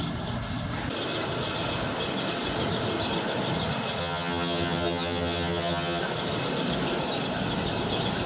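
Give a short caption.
Small clicks and taps of hands and tools working in an air-conditioner outdoor unit's open control box.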